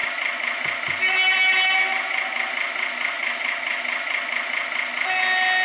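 Sound decoder of an REE Moyse MB-050S model shunting locomotive playing a diesel engine idling through its small onboard speaker. Over it come two horn blasts, a short one about a second in and a longer one near the end. Two soft thumps come just before the first horn.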